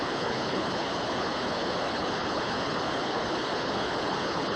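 Steady, even rushing hiss of noise, like static or wind, holding at one level with no pitch or rhythm.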